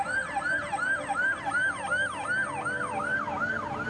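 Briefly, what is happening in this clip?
Fire engine's siren on yelp.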